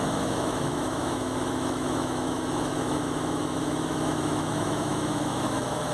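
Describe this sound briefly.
JCB 803Plus mini excavator's diesel engine running steadily while the machine is driven on its tracks.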